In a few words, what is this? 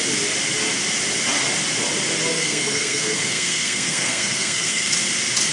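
hiss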